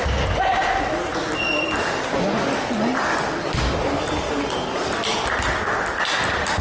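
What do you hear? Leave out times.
Table tennis rallies: the ball clicking sharply off the bats and the table in quick succession, over voices echoing in a sports hall.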